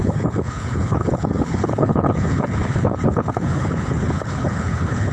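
Wind buffeting the microphone at a moving car's side window, over the steady rumble of the car driving on the road.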